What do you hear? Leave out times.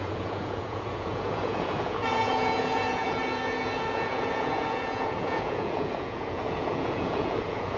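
Passenger coaches behind a WDP4 diesel locomotive rolling past close by, a continuous rumble with wheel clatter on the rails.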